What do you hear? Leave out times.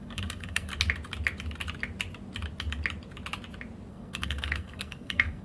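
Typing on an Eclipse FRL mechanical keyboard fitted with a POM plate and Mekanisk Ultramarine switches: quick, continuous keystrokes in runs, with a few short pauses.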